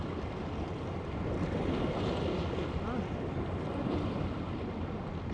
Ventė Cape, Lithuania, on a pier
On a pier of Ventė Cape. Waves and passengers...
Klaipėdos apskritis, Lietuva